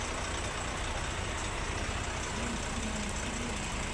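Heavy diesel lorry engine idling steadily, heard up close beside the cab of a 480 hp tractor unit.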